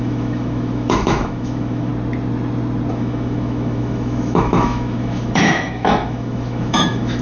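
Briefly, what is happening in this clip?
A spatula knocking and scraping against a measuring cup and a stainless-steel mixing bowl as sour cream is scraped out.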